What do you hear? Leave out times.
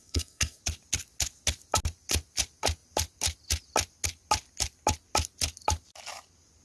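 Wooden pestle pounding fresh red and green chillies and garlic in a mortar.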